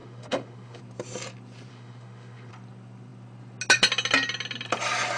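A chef's knife makes a couple of sharp chops on a plastic cutting board chopping peanuts. About three and a half seconds in comes a clatter of the knife and board, then a loud scraping rush as the chopped peanuts are scraped off the board into a stainless steel bowl.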